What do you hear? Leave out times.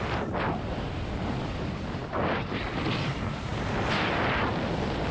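Wind buffeting an action camera's microphone as a skier descends at speed.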